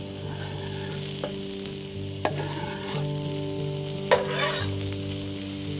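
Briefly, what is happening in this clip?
Diced onion sizzling as it fries in hot vegetable oil in a frying pan, stirred with a slotted spatula.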